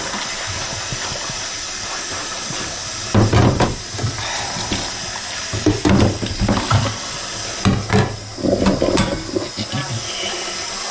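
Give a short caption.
Kitchen tap turned on just as it starts, water running steadily into a sink during washing up, with occasional knocks and clatters of things handled in the sink.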